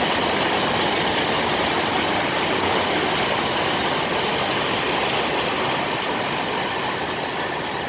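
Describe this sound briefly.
Freight train cars rolling past, a steady rumble and rattle of steel wheels on rails.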